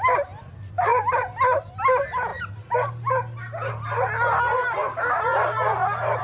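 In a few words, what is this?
sled dogs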